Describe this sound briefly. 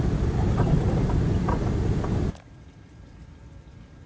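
Steady loud rumble and rush of a moving car heard from inside the cabin: road and engine noise, with a few faint ticks.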